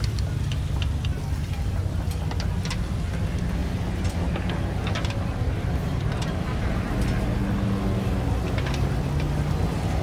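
A steady low hum of background noise with some voices, over which chopsticks and a spatula make scattered light clicks and scrapes against rectangular metal tamagoyaki pans.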